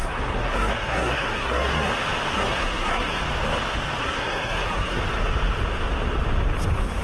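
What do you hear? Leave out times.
Diesel engines of heavy earthmoving machinery running hard, a continuous mechanical engine noise.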